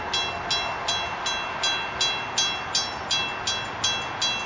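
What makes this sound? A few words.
train horn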